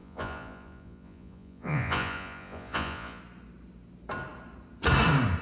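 A series of metal-on-metal clunks, each with a short ringing tail, at irregular intervals, the loudest near the end: the locker carrier and its bearings being worked into the Dana 30 differential housing.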